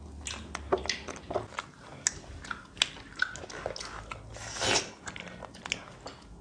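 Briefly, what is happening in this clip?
Close mouth sounds of eating Magnum chocolate-coated ice cream bars: licking and biting into the bars, heard as a string of irregular wet smacks and clicks.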